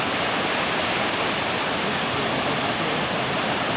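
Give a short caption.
Steady, even rushing noise of sea surf and wind.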